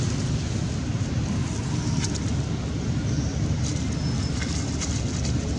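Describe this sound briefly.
Steady low outdoor background rumble, with scattered faint clicks through it.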